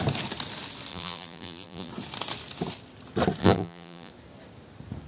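Plastic bubble wrap and a cardboard box being handled and opened, crinkling and rustling, with two louder crackles about three and a half seconds in.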